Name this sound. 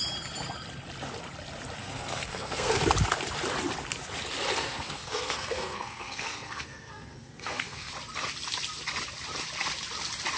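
rooster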